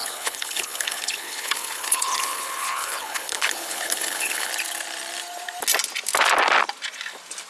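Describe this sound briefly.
Hand-tool work on a wooden hand router: short bursts of scraping and rubbing on wood, with many clicks and taps of small metal parts and a few faint squeaky glides.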